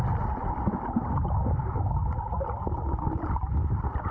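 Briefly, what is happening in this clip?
Muffled underwater sound from a camera held below the surface in shallow surf: a steady low churning rumble of moving water, with a few sharp clicks now and then.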